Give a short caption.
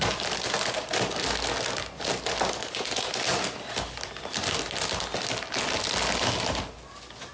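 Plastic wrapping of a pack of newborn-size disposable diapers crinkling and rustling as diapers are taken out.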